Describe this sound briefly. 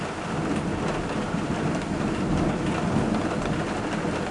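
Heavy thunderstorm rain falling steadily.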